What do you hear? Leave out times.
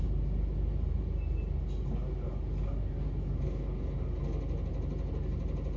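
Double-decker bus engine running with a steady low rumble, heard from inside the upper deck while the bus waits in traffic.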